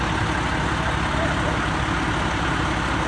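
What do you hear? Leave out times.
Pierce fire engine's diesel engine idling steadily.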